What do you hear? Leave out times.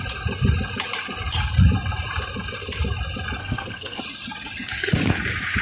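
Scattered sharp clicks and soft rustling from a handheld camera held close in grass, over faint steady high tones.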